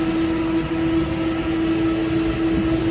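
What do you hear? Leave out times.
Electric fan humming steadily: one constant pitched drone with overtones, beside a charcoal grill.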